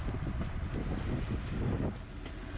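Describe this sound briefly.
Wind buffeting the microphone over the rush of sea water as a sailboat moves through the waves.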